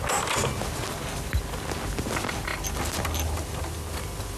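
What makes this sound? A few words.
knitting machine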